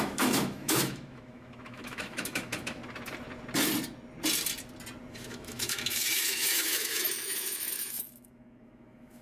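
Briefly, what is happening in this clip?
Coins clattering and jingling in several bursts as a vending machine's coin box is pulled and emptied into a zippered bank bag, over a steady low hum.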